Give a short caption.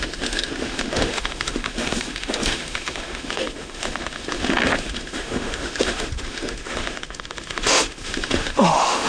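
Mountain bike tyres rolling over loose stones and dry pine needles, with the bike rattling and clicking over bumps, picked up by a chest-mounted action camera.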